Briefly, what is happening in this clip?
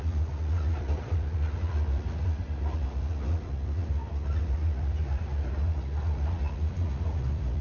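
Freight train cars of a CSX grain train rolling past with a steady heavy rumble and scattered wheel clicks over the rails.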